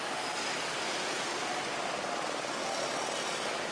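Steady street traffic noise from motorcycles and cars, with a nearby engine's regular running sound coming up about two seconds in.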